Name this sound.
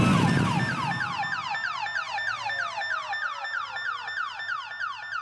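police siren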